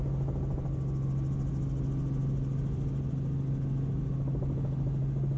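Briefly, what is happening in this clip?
Helicopter in flight, heard from inside the cabin: a loud, steady drone of engine and rotor, dominated by a strong, even low hum.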